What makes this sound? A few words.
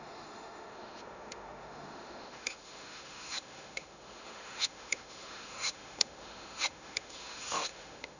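knife carving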